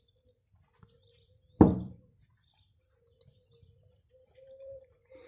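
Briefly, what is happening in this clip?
Small birds chirping faintly and intermittently.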